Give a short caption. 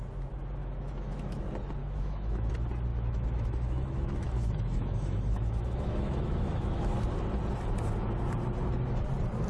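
2009 Corvette ZR1's supercharged LS9 V8 driving the car on the road, heard from inside the cabin with tyre and road noise.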